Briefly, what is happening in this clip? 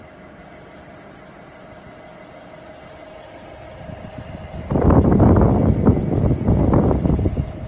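Toyota Vitz's 1.3-litre 2SZ four-cylinder engine idling, with a steady faint whine throughout.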